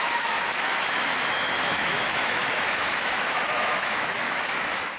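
Audience applauding steadily, then cut off abruptly about five seconds in.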